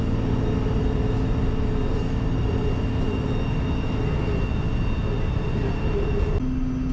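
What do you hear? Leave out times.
Steady engine and road noise inside a moving bus.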